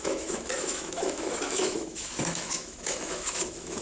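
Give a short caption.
Cardboard box handled by hand: the printed outer sleeve is slid over the inner box and the box is turned over.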